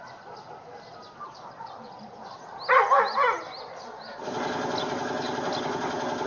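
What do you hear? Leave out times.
Two short vocal calls over faint ambience.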